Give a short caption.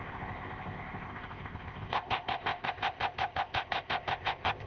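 Excavator diesel engine running steadily.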